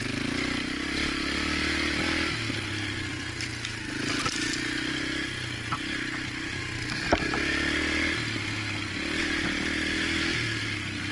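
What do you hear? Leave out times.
Yamaha TTR125 dirt bike's small single-cylinder four-stroke engine running on the trail, revving up and easing off again and again. A few sharp knocks cut through.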